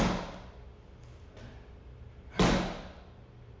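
Two punches landing hard on a handheld strike pad, about two and a half seconds apart. Each blow is a loud impact that dies away briefly in the room.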